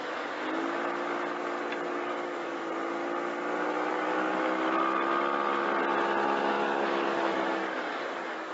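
Yamaha TMAX 500 maxiscooter's parallel-twin engine running under way. The engine note rises about half a second in, gets louder around the middle, and falls back shortly before the end.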